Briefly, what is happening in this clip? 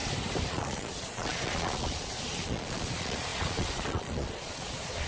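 Strong thunderstorm winds gusting against the microphone with rain, a dense rushing noise with uneven low buffeting.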